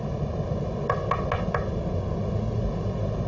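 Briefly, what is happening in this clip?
Knocking on an apartment front door.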